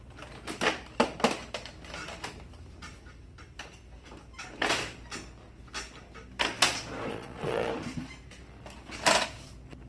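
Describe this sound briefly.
Plastic cover panels of an HP laser printer being worked off and on by hand: a string of plastic clicks and knocks as tabs snap and panels bump, with short stretches of plastic rubbing.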